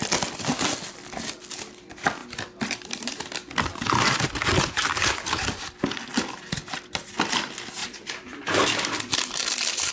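Foil trading-card pack wrappers crinkling and crackling as they are handled and opened, with many small clicks. The rustling is loudest around three and a half to four and a half seconds in and again about eight and a half seconds in.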